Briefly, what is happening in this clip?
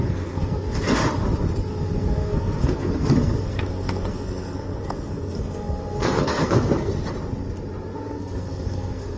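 Hydraulic rock breaker on an excavator arm hammering rock, rapid blows in bursts with short pauses, over the steady running of the excavators' diesel engines.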